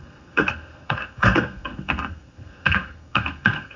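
Computer keyboard being typed on: about a dozen quick, irregularly spaced key clicks as a short name is keyed in.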